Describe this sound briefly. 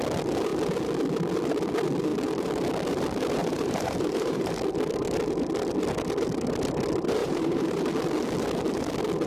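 Steady wind rush on the microphone of a bicycle-mounted camera while riding at speed, a constant even roar with no breaks.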